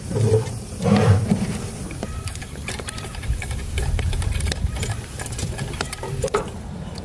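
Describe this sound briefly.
Whisk and spoon stirring and clinking in an enamel pot.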